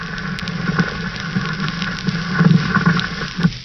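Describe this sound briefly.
Old-film soundtrack noise over the head leader: a steady hum and hiss with frequent crackles and pops, as from a worn optical track on a projector.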